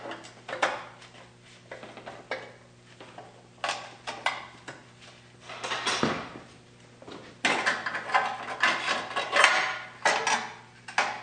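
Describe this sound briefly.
A steel patch plate being fitted into a Triumph TR6 chassis rail by hand: repeated metal-on-metal clanks, taps and scrapes in irregular clusters as it is knocked and worked into place.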